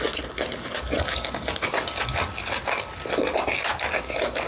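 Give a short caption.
Close-miked eating sounds: biting and chewing a leaf wrap of pork and spicy salted seafood, crunching fresh cabbage and leaves, with wet mouth sounds and many small crackles.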